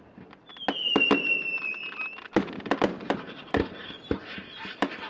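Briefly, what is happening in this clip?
Fireworks display.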